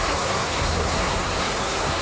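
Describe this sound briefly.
Fountain jets splashing steadily into the basin in a continuous rush of falling water, with a low rumble underneath.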